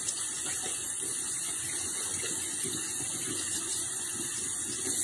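Bathroom faucet running steadily into a sink, with hands being washed under the stream.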